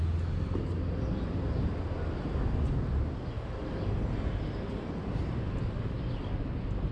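City street traffic: a passing vehicle's low engine rumble, strong at first and fading away about three seconds in, over steady traffic noise.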